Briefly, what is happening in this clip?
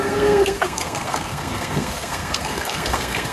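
Calf-milk cart's pump running as milk pours from its hose into a plastic bucket, with scattered clicks and knocks.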